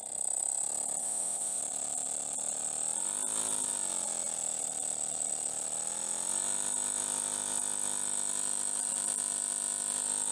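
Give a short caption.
Miniature two-cylinder single-acting brass steam engine running on compressed air.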